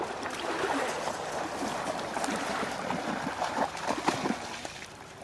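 A Dobermann splashing through shallow lake water: continuous rough splashing and churning water that dies down about four and a half seconds in.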